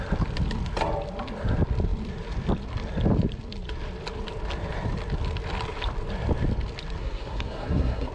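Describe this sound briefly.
Wind buffeting the microphone of a camera on a gravel bike under way. Under it are tyre noise and frequent small knocks and rattles from riding over gravel.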